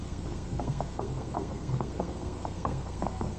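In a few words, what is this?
clicks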